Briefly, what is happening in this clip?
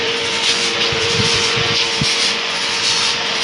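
Handheld fogging machine blowing disinfectant mist: a steady hiss with an even hum under it, growing gradually louder. A few light knocks in between.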